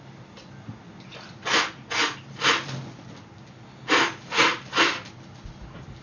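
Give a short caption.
A person forcefully spraying rum from the mouth in a ritual blessing: sharp, breathy spitting puffs in three sets of three.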